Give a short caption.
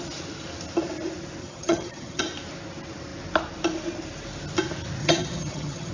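Spatula stirring pointed gourd pieces through a sizzling yogurt-spice gravy in a pan on an induction cooktop, at the sauté stage. Irregular knocks and scrapes of the spatula against the pan sound over the steady sizzle.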